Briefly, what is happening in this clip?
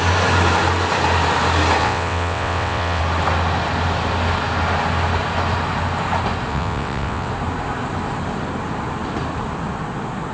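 Kanto Railway KiHa 2100 diesel railcar approaching and passing close by.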